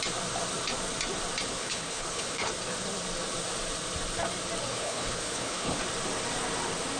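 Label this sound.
frying food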